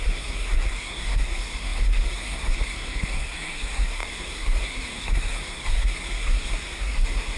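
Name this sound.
footsteps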